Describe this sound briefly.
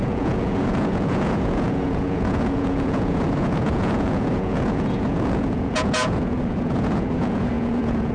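Motorcycle engine running on the move under heavy wind rush, its pitch slowly rising and falling.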